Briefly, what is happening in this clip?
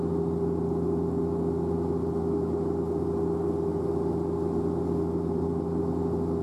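Cabin drone of a De Havilland Canada Dash 8 Q400's six-bladed propeller and PW150A turboprop engine during the climb after take-off, heard from inside the cabin beside the propeller. It is a steady, deep hum with several held tones over a rumble.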